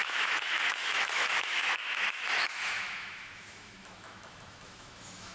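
Applause and clapping from a small crowd after a point, dying away about two and a half seconds in, leaving a quiet hall with a low hum.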